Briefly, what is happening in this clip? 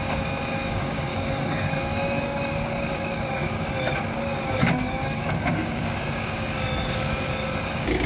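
Diesel engines of a JCB 3DX backhoe loader and farm tractors running steadily.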